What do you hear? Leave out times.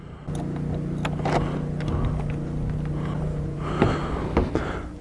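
Clicks and knocks from a static caravan's door handle and lock as the door is unlocked and opened, over a steady low hum.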